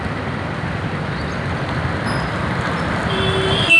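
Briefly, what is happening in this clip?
Street traffic: motorcycles and cars passing, their engine noise swelling and fading in turn, with a few short horn toots.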